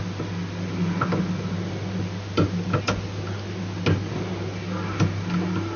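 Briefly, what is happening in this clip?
Metal lock pick clicking and scraping against the pins of a double-sided brass Securit cylinder lock with standard pins, worked under a tension wrench.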